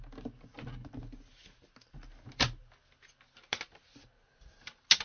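Paper trimmer cutting a sheet of patterned card: the blade housing slides along its track with a low rubbing sound, then come a few sharp knocks as the trimmer and cut paper are lifted and set down, the loudest knock near the end.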